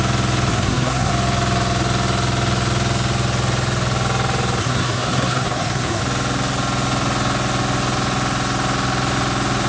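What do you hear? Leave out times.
Rice milling machine running steadily, driven through its V-belt by a small engine: a constant engine drone mixed with the mill's whir.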